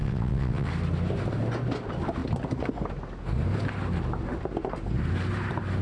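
Off-road 4x4 truck's engine working under load as it climbs a rock, its revs dipping about one and a half seconds in and picking up again about a second and a half later, with scattered knocks and scrapes of tyres and underside on stone.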